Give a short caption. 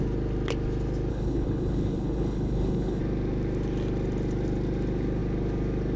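A running engine humming steadily, with a few short sharp clicks or taps over it.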